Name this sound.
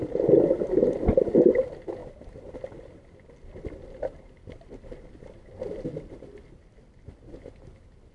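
underwater water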